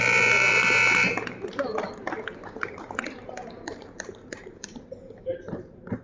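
Gym scoreboard buzzer sounding a steady electric tone, signalling the end of the wrestling period, and cutting off about a second in. Scattered knocks and faint voices follow.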